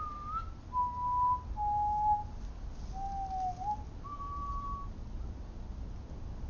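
A person whistling a short five-note tune of clear notes, each under a second, stepping down in pitch and then rising on the last, over a low steady rumble.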